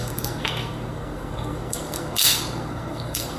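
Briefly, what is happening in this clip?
Boiled crawfish shells cracking and snapping as they are peeled by hand: a handful of scattered sharp cracks over a quiet background.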